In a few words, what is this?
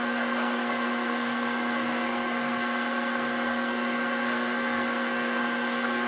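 milling machine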